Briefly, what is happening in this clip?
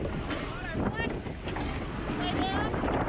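Wind buffeting the microphone on a rowing surf boat at sea, over the rush and splash of water along the hull, with faint voices shouting in the background.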